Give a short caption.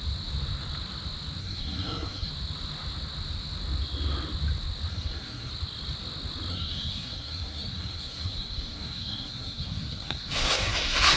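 Insects trilling in a steady, high-pitched chorus.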